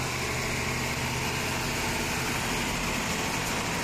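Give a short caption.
Tipper truck's diesel engine running steadily, driving the hydraulic pump that extends the HYVA telescopic cylinder to raise the dump body.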